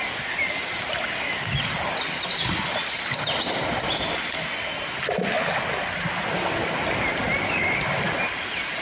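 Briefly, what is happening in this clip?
Flowing river water, with splashing as a small wild brown trout is played on a fly line and drawn into a landing net, and a few short bird chirps.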